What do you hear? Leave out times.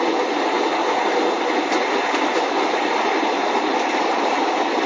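Steady roar of a jet airliner's engines and rushing air heard inside the passenger cabin during the descent.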